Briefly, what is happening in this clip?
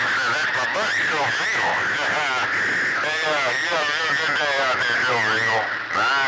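Garbled, overlapping voices of distant CB stations coming through the radio's speaker over static, warbling too much to make out words.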